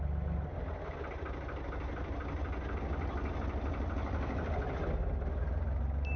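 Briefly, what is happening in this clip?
Farm tractor's diesel engine running steadily as the tractor drives over deep snow.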